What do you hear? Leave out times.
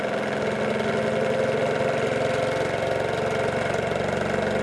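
Small pulse motor running at speed.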